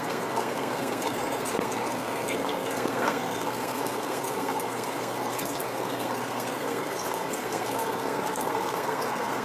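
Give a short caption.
Aquarium water trickling and dripping steadily.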